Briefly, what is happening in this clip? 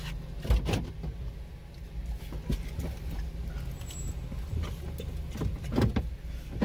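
Steady low hum inside a car, with a few sharp knocks and bumps.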